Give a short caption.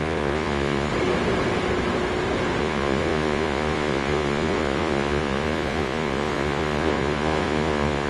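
Cabin running sound of a Toei 5300 series electric train travelling steadily at speed: a constant rumble of wheels on rail and running gear.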